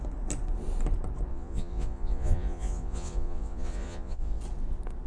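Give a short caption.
Small plastic toy shovel scraping and crunching into a dusty, chalky dig-surprise block: a run of irregular gritty scrapes and small ticks as the block is dug out.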